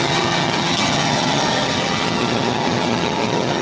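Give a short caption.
A motor running steadily at one unchanging pitch, a continuous mechanical drone.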